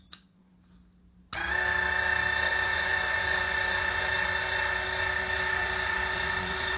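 Electric linear actuator's DC motor and gearbox running with a steady whine. It stops just after the start, a single click follows, then it starts again suddenly about a second in and runs steadily as the rod extends.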